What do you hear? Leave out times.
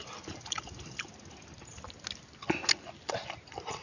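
A person eating by hand, chewing and smacking mouthfuls of rice and pork curry, with many short wet clicks at uneven intervals throughout.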